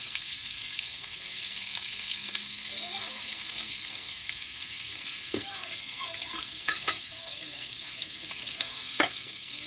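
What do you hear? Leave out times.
Whole fish frying in hot oil in a metal wok.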